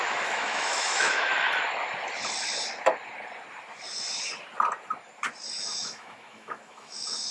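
Hand work on a car headlight: rustling, then several sharp plastic clicks as an LED bulb is worked into the back of the headlight housing. A short high-pitched rasping call repeats about every second and a half in the background.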